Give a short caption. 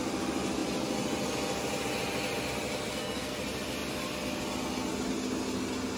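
Dean Smith & Grace lathe running: a steady machine hum with several held tones.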